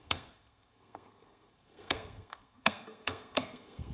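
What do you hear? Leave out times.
Bare two-way light switch inserts (Busch-Jaeger 2000/6 US changeover switches) clicking as they are pressed by finger.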